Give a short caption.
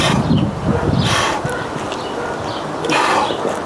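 A man's heavy, forceful breathing from the exertion of lifting two kettlebells.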